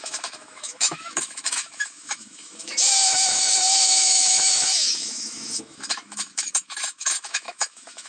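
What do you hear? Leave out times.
Angle grinder with an abrasive disc grinding a metal piece held in a bench vise, with a steady whine over a grinding hiss.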